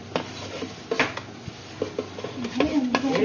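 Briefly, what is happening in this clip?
Metal kitchen tongs and food pieces clicking and knocking irregularly against a nonstick air fryer basket as roasted chicken is moved around.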